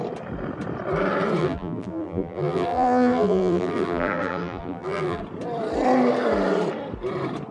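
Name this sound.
lion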